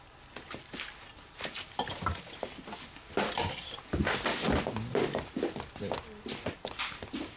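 Scattered light knocks and clicks, busiest around the middle, with a few brief low voice sounds.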